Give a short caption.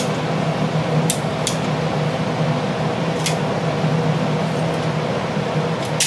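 Hand tools being worked on plastic plumbing pipe: sharp clicks and a few short scraping rattles.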